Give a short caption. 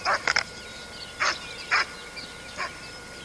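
Alaskan Noble Companion Dog barking at bison.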